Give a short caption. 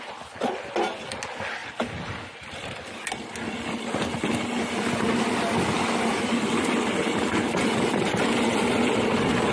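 Mountain bike riding fast down a dirt singletrack: a rushing noise of tyres on dirt that swells and fades with speed, broken by sharp clicks and rattles from the bike over bumps.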